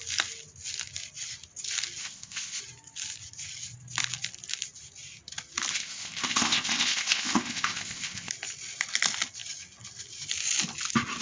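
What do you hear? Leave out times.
A dry sand-and-cement ball rubbed and crushed by hand, crumbling with gritty scraping as crumbs and powder fall into the tub. Separate sharp crackles come first.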